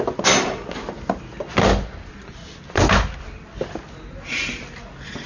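Several sharp knocks and clatters from a wire dog crate as a poodle shoves its cushion out of it. The loudest come about one and a half and two and a half seconds in.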